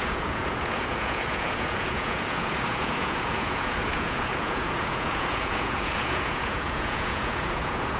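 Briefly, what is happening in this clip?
Steady rain falling on a rooftop: a faint, even hiss with scattered light drop ticks.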